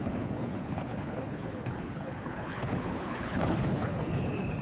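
Aerial fireworks shells bursting, their booms rolling into a continuous low rumble like thunder, with a few sharp cracks. A thin, slightly falling whistle from a whistling shell starts near the end.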